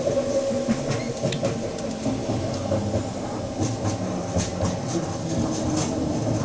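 Detroit People Mover car, a linear-induction-motor automated train on steel wheels, running along its elevated guideway, heard from inside the car: a steady running rumble with scattered clicks from the wheels and rails.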